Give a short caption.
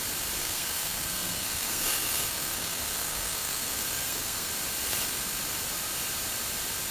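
Steady radio static hiss with a few faint thin high whines through it, as carried by an analog FPV video link's audio channel.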